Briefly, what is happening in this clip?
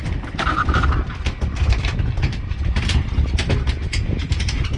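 Boat noise.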